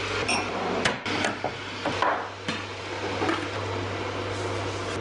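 A handful of sharp knocks and clatters, about five spread over a few seconds, as a large empty plastic water bottle is handled at a wooden cabinet, over a steady low hum.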